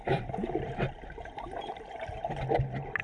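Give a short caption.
Muffled gurgling water heard with the microphone underwater in a pool, with a few sharp clicks.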